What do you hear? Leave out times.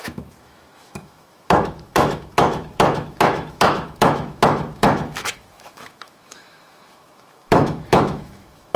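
Hammer blows on a wooden block to knock it loose. A few light taps come first.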